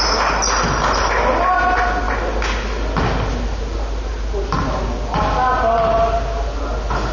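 Basketball shoes squeaking in short high chirps on the hardwood gym floor, then a few thuds of a basketball bouncing, with players and crowd voices calling out in the echoing gym.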